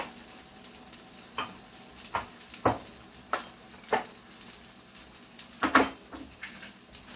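Beans and eggs sizzling in a frying pan, with a utensil knocking and scraping against the pan about eight times, loudest about five and a half seconds in.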